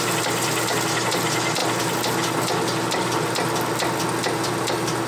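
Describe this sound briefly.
Small metal lathe taking an interrupted cut on aluminium round stock: a rapid, even clatter as the tool strikes the partly flattened work, over the steady hum of the lathe, with the headstock bearings really audible under the load.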